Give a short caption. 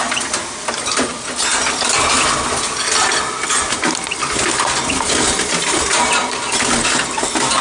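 Caged songbirds: a few short, high chirps and calls scattered over frequent small clicks, taps and rustles.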